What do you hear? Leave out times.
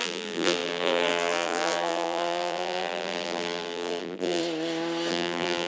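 Citroën Saxo rally car at full throttle. First a noisy pass with tyre and gravel noise.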